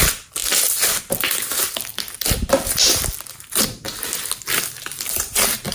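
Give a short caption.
Hands kneading and squeezing a large lump of slime mixed with foam beads: irregular sticky crackles and pops in uneven bursts.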